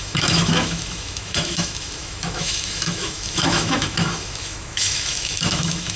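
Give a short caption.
An egg sizzling in a small non-stick frying pan over a gas flame.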